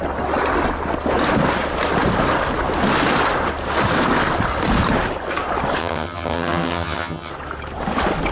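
Marsh water sloshing and splashing in uneven surges about every second or so, over a steady low rumble of wind on the microphone.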